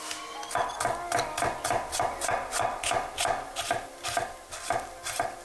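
Fujiwara Denka nakiri slicing red bell pepper on an end-grain wooden cutting board: a run of about fifteen crisp chops, around three a second, each a knock of the blade through the pepper onto the board, slowing slightly toward the end.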